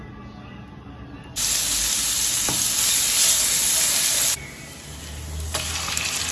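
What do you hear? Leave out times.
Minced meat with chopped onion, garlic and carrot sizzling in hot oil in a nonstick frying pan, stirred with a wooden spatula.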